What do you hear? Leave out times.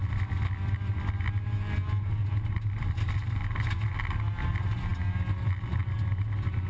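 Rally car engine heard from inside the cabin, driven hard on a gravel stage.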